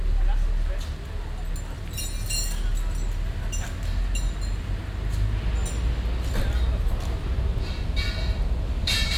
cologne, altstadt, rheinufer, an eisenbahnbrücke
an historischer eisenbahnbrücke, nachmittags, zugüberfahrt im hintergrund aufbau eines marktstandes
soundmap nrw: social ambiences/ listen to the people - in & outdoor nearfield recordings
29 December 2008, ~21:00